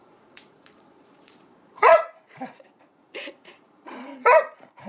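A 15-year-old golden retriever barking: about five short barks starting about two seconds in, the first the loudest.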